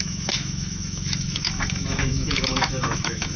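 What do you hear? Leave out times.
Scattered sharp clicks and taps of a plastic waterproof phone case being handled, over a steady low hum and a steady high insect buzz.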